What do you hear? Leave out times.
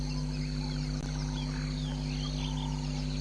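Outdoor chorus of many birds and frogs calling at once.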